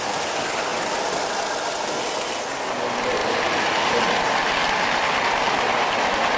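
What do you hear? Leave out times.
Vintage tinplate model trains running close by on tinplate track: a steady metallic rattle and clatter of wheels on the sheet-metal rails, with a couple of abrupt drops in level.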